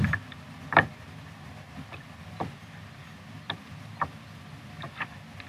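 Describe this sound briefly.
Small waves lapping and slapping against a plastic sit-on-top kayak's hull in scattered, irregular knocks over a low steady hiss.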